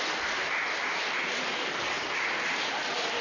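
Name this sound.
applause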